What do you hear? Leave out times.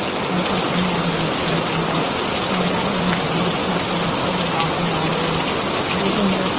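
Steady rain falling, an even hiss of drops.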